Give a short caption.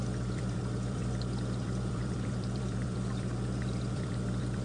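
Aquarium running: a steady trickle of moving water over a low, constant hum, with faint scattered ticks.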